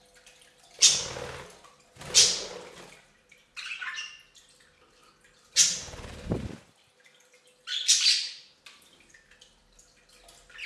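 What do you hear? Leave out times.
Budgies chirping and squawking in about a dozen short, loud, harsh calls, with a small pet water fountain trickling faintly underneath.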